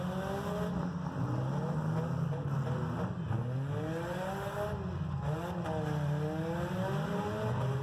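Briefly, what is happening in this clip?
Engines of several demolition derby cars revving up and down over one another, their pitches rising and falling as the cars maneuver.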